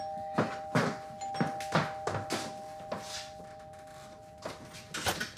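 A two-tone doorbell rings, both tones held steadily for about five seconds, while footsteps approach the door. Near the end comes a loud clunk as the front door lock is worked.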